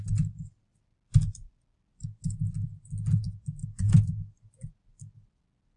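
Typing on a laptop keyboard: quick runs of keystrokes in several short bursts with brief pauses between, the longest run in the middle.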